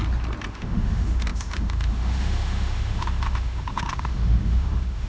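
Car engine and tyre rumble heard from inside the cabin as the car moves at low speed, with scattered small clicks and ticks over it.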